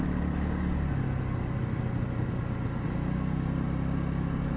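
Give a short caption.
Royal Alloy GT150 scooter's 150cc single-cylinder engine running under way.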